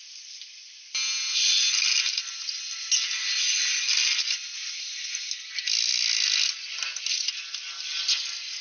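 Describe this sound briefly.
Lathe turning tool cutting a spinning wooden handle.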